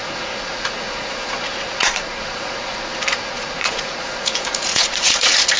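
Foil trading-card pack wrapper being handled and torn open: a sharp click a little over one and a half seconds in, a few scattered ticks, then dense crinkling and tearing from about four and a half seconds in.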